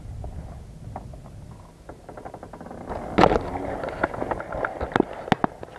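Handling noise of a small action camera being taken off its mount: scattered clicks and knocks, with one loud knock about three and a half seconds in and several sharp clicks near the end.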